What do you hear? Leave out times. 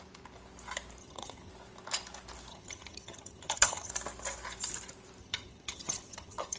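Plastic wiring-harness connectors being worked loose and unplugged from a car remote-starter module.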